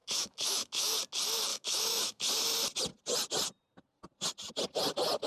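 Cordless drill with a hole saw cutting through a camper's thin luan plywood inner wall in repeated trigger bursts, each a whine that rises and falls. The bursts come longer at first, then short and quick near the end. The sound is fast-forwarded.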